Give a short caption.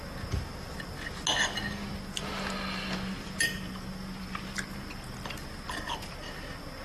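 Cutlery clinking against dinner plates during a quiet meal.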